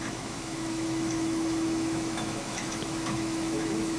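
Propane-powered SP13 concrete polishing edger running steadily: a constant hum with one fixed tone over a hiss, and a few light knocks as the machine is worked into the corner.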